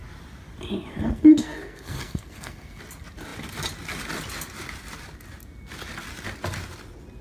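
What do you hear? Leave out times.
Soft rustling and crinkling of artificial leaves and flower stems as they are pushed and rearranged by hand, coming in short bursts.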